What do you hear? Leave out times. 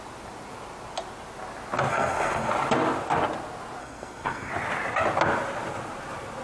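Metal Craftsman tool box drawers sliding on their runners: a drawer shut and the next one pulled open, each a rattling slide with sharp clicks and knocks.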